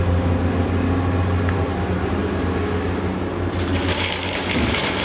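Diesel engines of a CAT 345C and a Liebherr R 946 excavator running at a steady hum. About three and a half seconds in, a loud rushing hiss joins in as loose sand pours from an excavator bucket, breaking off briefly near the end.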